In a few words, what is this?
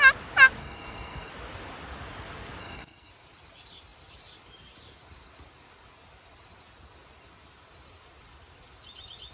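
turkey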